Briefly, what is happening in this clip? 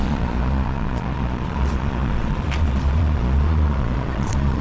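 Urban outdoor ambience.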